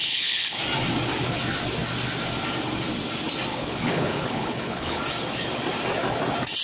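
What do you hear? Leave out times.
A horizontal double-ended drum seamer running while it seams the ends onto a steel drum, a steady mechanical clatter. Two loud hisses of compressed air from its pneumatic cylinders break in.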